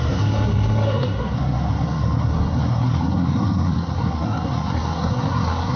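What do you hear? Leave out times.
Honda NSX (NA1) V6 engine revving hard as the car pulls away, the note climbing steeply, dropping at each gear change and climbing again. Between the pulls the engine runs lower and steadier.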